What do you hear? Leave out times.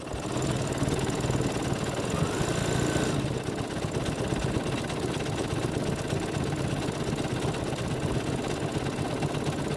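Embroidery machine sewing a satin-stitch edge, a steady fast rattle of the needle.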